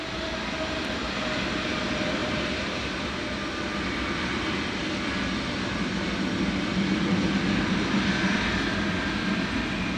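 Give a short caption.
Boeing C-17A Globemaster III's four Pratt & Whitney F117 turbofan engines running at taxi power.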